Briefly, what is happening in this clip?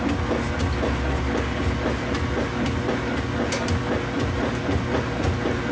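KitchenAid Superba top-load washer agitating a full load.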